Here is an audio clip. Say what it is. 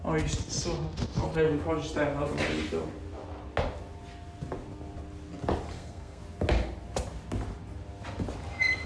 Sound effects > Natural elements and explosions
Walking on stone 2
stone, floor, walk